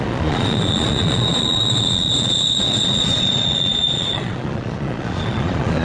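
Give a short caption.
Double-stack intermodal freight train's well cars rolling past with a steady rumble of wheels on rail. High-pitched wheel squeals come and go throughout, some sliding a little in pitch.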